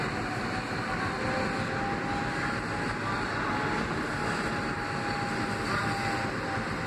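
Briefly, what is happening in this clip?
R160 subway train running through a tunnel, heard from inside the lead car.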